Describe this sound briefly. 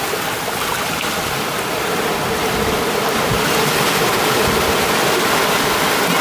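Sea waves washing onto a beach.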